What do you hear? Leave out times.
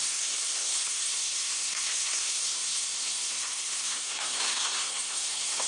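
Steady high-pitched hiss.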